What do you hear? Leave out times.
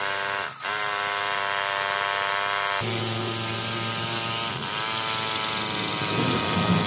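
Electric hammer drill boring into a ceramic floor tile, its motor running with a steady whine.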